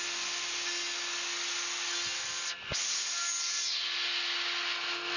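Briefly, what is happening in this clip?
Electric plunge router running at full speed with a steady high whine.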